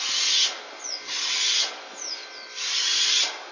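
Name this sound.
spray gun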